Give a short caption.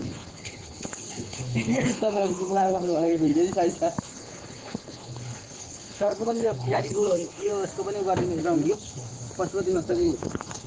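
A steady, high-pitched insect chorus, like crickets, runs throughout.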